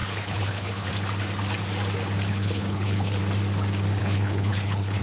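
Top-loading washing machine's wash tub running: the motor hums steadily while the agitator churns and splashes soapy water into foam.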